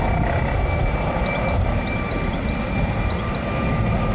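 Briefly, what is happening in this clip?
Helicopter taking off some way off.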